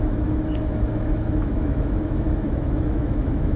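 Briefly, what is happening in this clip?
Steady low engine rumble with a constant droning hum that holds level throughout.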